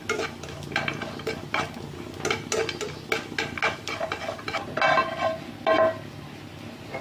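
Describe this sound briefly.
Spatula stirring dried shrimp in a metal wok.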